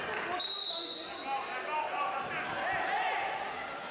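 A referee's whistle blows once, a short shrill tone about half a second in, restarting the wrestling bout. Voices shout in the background in a large, echoing sports hall.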